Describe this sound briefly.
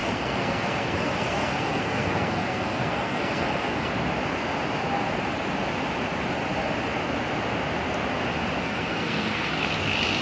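Steady outdoor rumble and hiss with no clear single source.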